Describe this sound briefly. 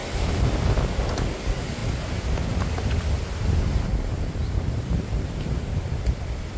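Strong wind buffeting the camera microphone with a steady low rumble. A few faint sharp taps of a tennis ball being struck sound through it.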